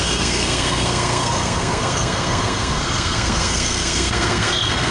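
Road traffic: the steady low hum of a nearby motor vehicle's engine running, over general street noise, with a brief change in the engine sound about three and a half seconds in.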